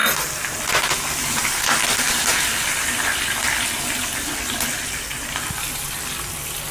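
Fresh curry leaves and garlic sizzling in hot oil as a tempering, stirred with a wooden spatula, with scattered sharp crackles. The hiss eases off gradually.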